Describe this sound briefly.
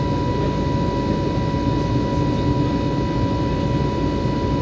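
Cabin noise of an Airbus A320neo climbing after take-off: its CFM LEAP-1A turbofan engines and the airflow make a steady rush with a steady high whine over it.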